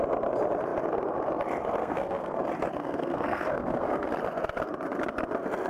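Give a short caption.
Skateboard wheels rolling over concrete paving in a continuous rumble, with a few faint clacks of the board.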